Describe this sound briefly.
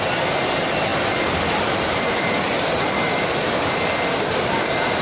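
Steady din of a busy exhibition hall: many voices blending into a hubbub over a constant rushing noise, without any single distinct event.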